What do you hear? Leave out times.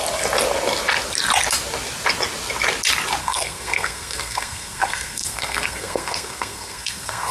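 A person chewing and biting bone-in spicy chicken feet.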